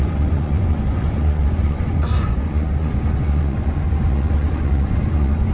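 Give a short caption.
Steady low rumble of road and tyre noise inside a car's cabin at highway speed.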